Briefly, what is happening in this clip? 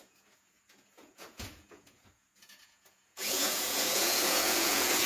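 Hand-held electric drill working on aluminium floor panels.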